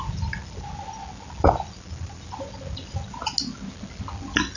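A person drinking water from a glass: faint mouth sounds, a single sharp click a little under two seconds in, and a cluster of louder clicks and knocks near the end as the hand comes back down to the table.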